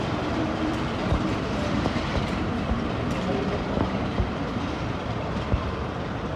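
Diesel-hauled passenger train moving slowly into a tunnel: the locomotive's engine runs with a steady hum under the rumble of the coaches. A few sharp knocks come from the wheels over the rail joints.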